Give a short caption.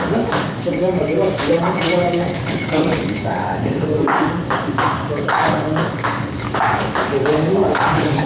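Table tennis rally.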